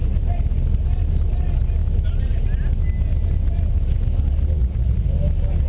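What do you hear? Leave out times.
1979 VW Golf GTI race car's four-cylinder engine idling steadily, a constant low rumble heard from inside the cabin, with indistinct voices over it now and then.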